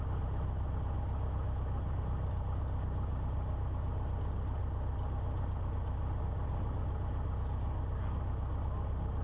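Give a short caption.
1981 Cessna 152's four-cylinder Lycoming O-235 engine idling steadily, its propeller turning slowly, as the plane rolls along the runway after landing.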